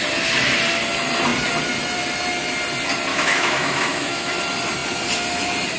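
Wiśniowski MIDO 600 ceiling-mounted garage door opener running steadily with a thin whine, pulling the sectional door up along its rail. Near the end the whine drops in pitch and the motor stops as the door reaches its open position.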